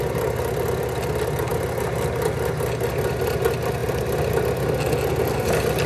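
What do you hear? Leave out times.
Benchtop drill press motor starting up and running steadily while its bit drills a center hole through a thin textured metal sheet.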